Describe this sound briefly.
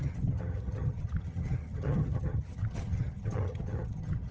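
Running footsteps of Salomon Speedcross 4 trail shoes striking a grassy, stony path in a steady rhythm, over a low rumble of wind on the microphone.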